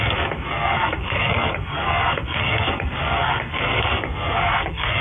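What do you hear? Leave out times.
EraSmart A3 DTF PET-film inkjet printer printing.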